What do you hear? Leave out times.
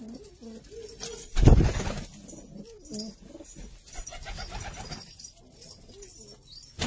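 Domestic pigeons cooing in a loft, low wavering coos repeating over and over. Several sudden loud knocks cut through the cooing.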